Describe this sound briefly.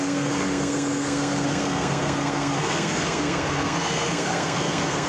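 Amphibious backhoe's engine and hydraulics running steadily as the boom and bucket work. A steady droning tone breaks off and returns a few times over a constant engine rumble.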